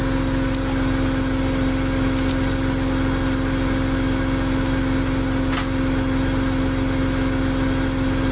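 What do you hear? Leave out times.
Tow truck's engine idling steadily, a constant hum.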